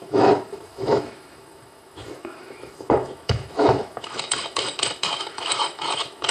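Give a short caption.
Threaded metal parts of a BPShTs 10x50 binocular being unscrewed by hand.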